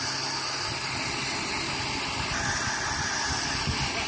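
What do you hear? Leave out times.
Off-road 4x4's engine idling steadily.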